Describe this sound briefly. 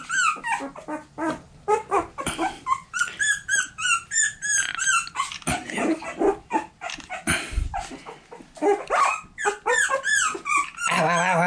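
Two-week-old boxer puppies whimpering and squealing over and over in short, high, wavering cries.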